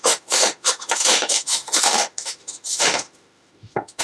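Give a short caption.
Scissors cutting through cardboard.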